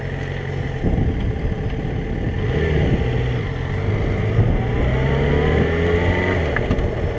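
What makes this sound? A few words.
motorcycle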